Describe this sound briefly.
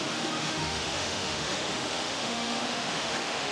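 Model trains running on a tinplate model railway layout: a steady rushing rattle of metal wheels on metal track, with a faint motor hum.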